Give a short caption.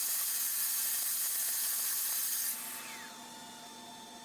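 Handheld plasma cutter arc hissing loudly as it cuts sheet metal.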